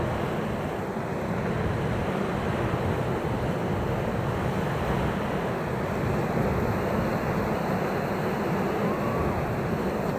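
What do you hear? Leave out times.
Whitewater rapids of the Ocoee River rushing around an inflatable raft: a steady, loud rush of churning water.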